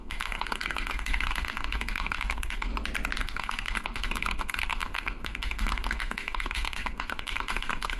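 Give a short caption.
Steady fast typing on a mechanical keyboard built with Bolsa Supply Techno Violet linear switches (full nylon housings, long-pole stems) in an ai03 Vega with a polycarbonate plate and GMK 8008 keycaps. It is a dense stream of keystrokes, fairly loud and very deep.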